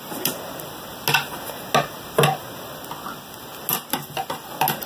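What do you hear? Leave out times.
Knitting needles clicking and tapping irregularly, about a dozen faint clicks, as a small piece of knitting is bound off stitch by stitch.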